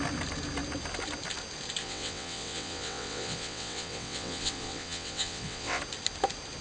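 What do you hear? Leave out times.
Underwater ambience picked up by a diver's camera: scattered small clicks and crackles.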